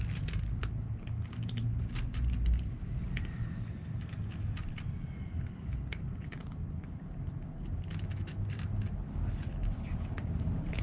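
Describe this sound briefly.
Cat chewing dry kibble: an irregular run of crisp crunches and clicks, over a steady low rumble.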